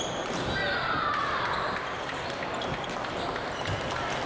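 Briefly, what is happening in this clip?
Badminton play on wooden courts: rackets striking shuttlecocks in sharp clicks, and sneakers squeaking on the floor in several high sliding squeaks.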